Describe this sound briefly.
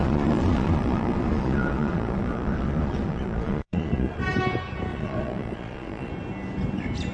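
Comeng electric suburban train rolling slowly past along the platform, a steady rumble and hum with occasional wheel clicks over rail joints, fading as the last car goes by. After a sudden cut the sound drops to quieter station ambience with a brief high pitched tone.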